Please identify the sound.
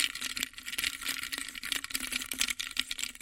Sound effects > Objects / House appliances
Shaking the nespresso cups inside their box :)
coffee, cups, nespresso